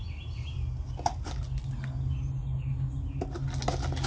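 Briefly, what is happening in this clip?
Small birds chirping over a steady low rumble, with scattered clicks and rustles of plastic jugs and potting soil being handled.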